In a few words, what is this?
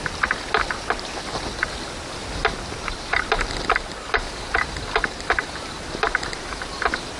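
wire handling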